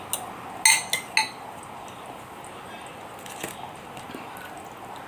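Metal spoon clinking against a glass bowl: one sharp ringing clink about a second in, two lighter clinks right after, and a faint tap later.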